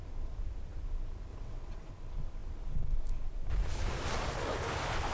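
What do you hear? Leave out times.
A man whispering in short, spaced-out phrases, with long quiet stretches between them that carry only a low rumble.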